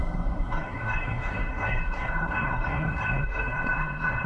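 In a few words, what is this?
crossing bell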